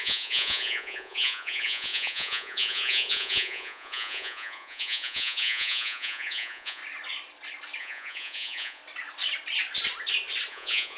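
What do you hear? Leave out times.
Young cockatiel chick giving raspy squawking calls in repeated bouts with short pauses between them.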